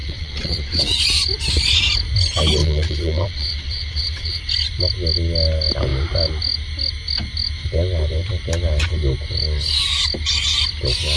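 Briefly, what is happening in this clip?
Insect chirping.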